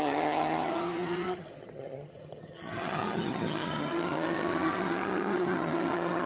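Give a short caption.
Porsche 911 SC RS rally car's air-cooled flat-six engine revving hard and falling back again and again through gear changes and corners, heard across several separate passes.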